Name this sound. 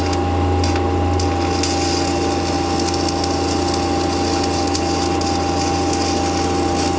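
welding arc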